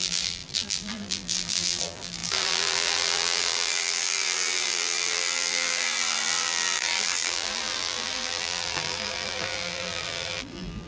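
Handheld electric angle grinder cutting steel, a loud steady grinding hiss that starts about two and a half seconds in after a few knocks of handling. It runs on a little quieter for the last few seconds and stops suddenly near the end.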